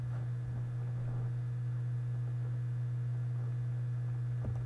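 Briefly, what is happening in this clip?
A steady low electrical hum runs throughout.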